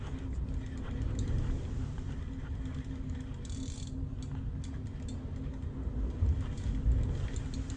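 Spinning reel being cranked steadily, its gears whirring with small clicks as line is wound in from deep water, over the steady low drone of the ship.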